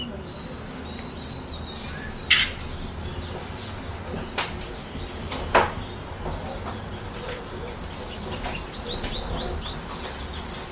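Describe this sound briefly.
Songbirds singing and chirping in the background.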